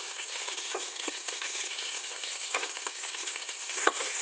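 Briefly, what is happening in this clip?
Tuna pieces frying in hot oil in a nonstick pan: a steady sizzle with scattered sharp pops and clicks. The oil spits because the fish is fatty.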